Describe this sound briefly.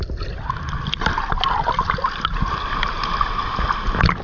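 Water sloshing and gurgling against a small boat's hull, broken by irregular knocks and thumps on the boat.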